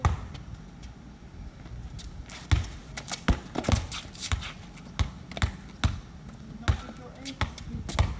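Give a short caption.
A ball being dribbled on a concrete driveway in a game of one-on-one.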